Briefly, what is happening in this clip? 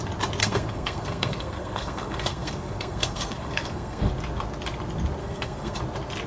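Computer keyboard typing: faint, quick key clicks in irregular runs.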